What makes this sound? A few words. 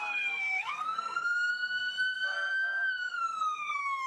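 siren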